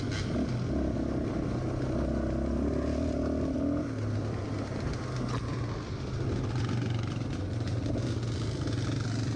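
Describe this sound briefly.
ATV engine running under changing throttle while riding a dirt trail, its pitch rising and falling again and again, with scattered knocks and rattles over rough ground.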